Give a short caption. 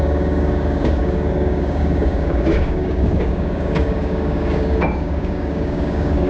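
Mini excavator's diesel engine running at a steady speed, with occasional short clanks and rattles.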